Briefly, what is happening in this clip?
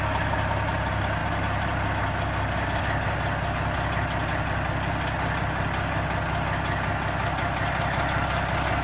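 1994 Kenworth T800 dump truck's diesel engine idling steadily.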